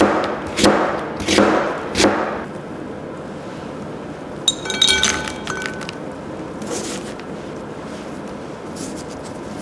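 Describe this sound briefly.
Chef's knife julienning sliced Korean radish on a cutting board: a single chop.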